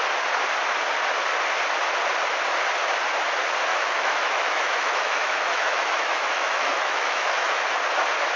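Muddy floodwater torrent rushing steadily, an even noise that never breaks.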